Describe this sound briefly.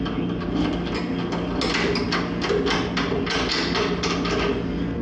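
A storefront door's paddle handle and mortise lock worked by hand.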